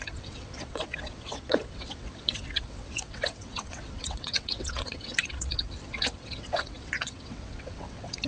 Sound effects > Human sounds and actions
Person eating and chewing food